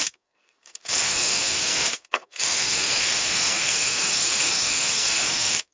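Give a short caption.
Rotary tool spinning a small emery flap wheel against metal, cleaning off corrosion.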